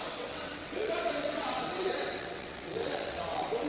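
A person's voice speaking, over a steady low hum.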